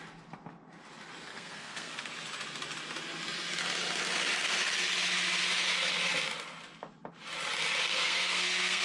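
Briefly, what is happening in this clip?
Greenmax N-gauge powered model of a Shizuoka Railway A3000 two-car train running on layout track: a hissing motor and wheel-rolling noise that swells loud as the train passes close and fades as it runs away, several times over, with four brief sharp drops. A faint steady low hum sits underneath.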